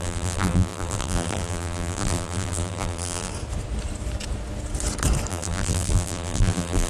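Continuous band sealer running with a steady low hum, over which come scattered sharp clicks and knocks, the loudest a little past four and a half seconds in.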